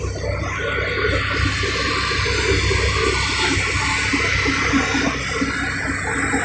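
Steady rushing of wind over the microphone, over the low rumble of a Sumitomo SH350 excavator's diesel engine working.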